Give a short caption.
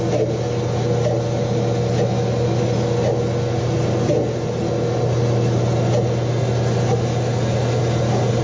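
Rikon bandsaw running, a steady machine hum.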